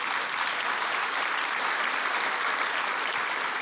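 Audience applauding steadily through a pause in a speech.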